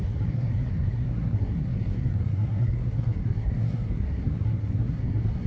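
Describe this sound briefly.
Steady loud rumble of a jet airliner's engines and airflow heard inside the passenger cabin.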